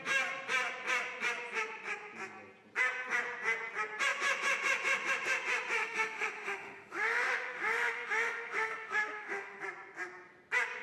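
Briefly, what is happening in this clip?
Duck call blown to imitate a live duck.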